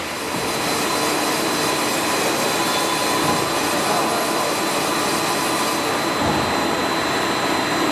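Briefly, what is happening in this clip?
Trimming and polishing machine for LPG cylinder halves running, its chuck spinning the steel cylinder half.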